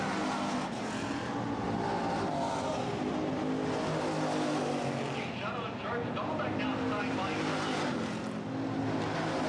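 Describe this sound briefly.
Pack of stock car engines running hard around an oval track, loud and continuous, their pitch rising and falling as the cars pass through the turns.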